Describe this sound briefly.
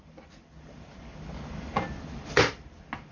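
A Chinese cleaver cuts celery stalks on a cutting board: single sharp knocks of the blade meeting the board, spaced irregularly, with a few quicker pairs. A low hum comes and goes underneath.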